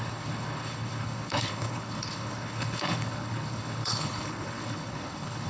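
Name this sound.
utensils on bowl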